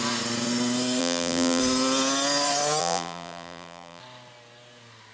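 A child's small dirt bike engine revving higher and higher as it accelerates up the woodland trail. A little past two and a half seconds in, as the bike passes close by, the pitch drops sharply and the sound falls away, fading as the bike rides off.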